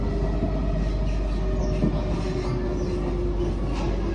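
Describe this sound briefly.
Inside a Kawasaki–CSR Sifang C151A MRT electric train car running between stations: a steady low rumble from the wheels on the rails, with an electric motor whine that slowly falls in pitch as the train eases its speed.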